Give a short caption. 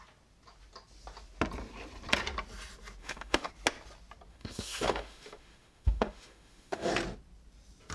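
Clicks, knocks and rustling of a hand-cranked die-cutting machine and its plastic cutting plates being handled, with several short scraping stretches as the plate sandwich is cranked through the machine.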